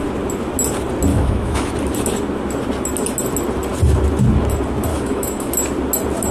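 A paintbrush dabbing and scraping paint inside a cardboard tray, with dull bumps of the tray against a wooden table about a second in and twice around three and a half seconds in.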